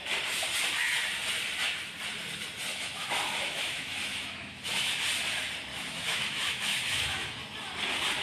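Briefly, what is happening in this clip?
A cloth wiping and scrubbing the metal front fork leg and wheel hub of a Hero Honda motorcycle, a scratchy rubbing in uneven strokes with a few brief pauses.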